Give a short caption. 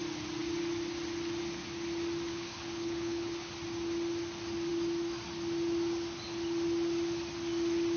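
Singing bowls ringing.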